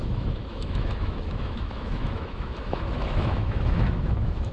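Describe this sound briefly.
Wind buffeting the microphone of a handlebar-mounted action camera as a hardtail mountain bike rolls along a dirt singletrack: a continuous rough rush of wind over low rumbling tyre and trail noise.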